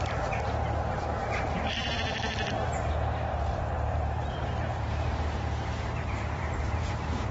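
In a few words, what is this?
sheep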